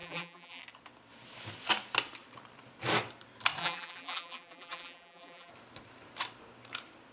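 Plastic toy truck cab being handled and fiddled with: scattered, irregular clicks and light knocks of plastic parts, the loudest about three seconds in.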